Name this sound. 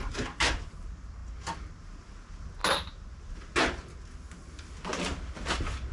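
cordless drill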